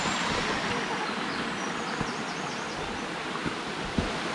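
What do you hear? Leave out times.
Mountain stream rushing over rocks: a steady noise of flowing water, with a few soft knocks.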